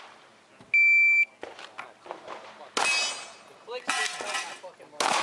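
A shot timer gives one loud start beep about a second in, then a handgun fires. The three loudest shots come about a second apart, each with a short echo.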